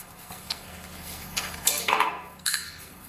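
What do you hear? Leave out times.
Irregular metal clicks and clinks of hand tools working at the spark plug of a 5 hp Briggs & Stratton engine, the plug being taken out for a compression test. A steady low hum sits underneath.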